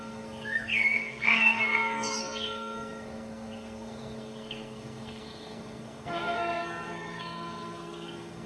Linzer G., Salzburg, Österreich - Sebastianfriedhof
6 March 2021